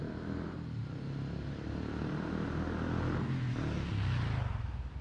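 A small motor scooter's engine running as it approaches and passes close by. It grows louder to a peak about four seconds in, its pitch dropping as it goes past, then it fades.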